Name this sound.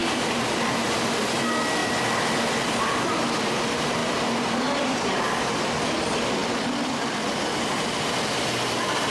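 train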